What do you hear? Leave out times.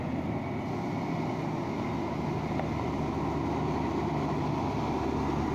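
Diesel engine of a loaded 1974 Marmon dump truck running steadily with a deep, even drone.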